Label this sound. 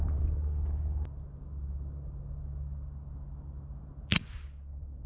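pellet impact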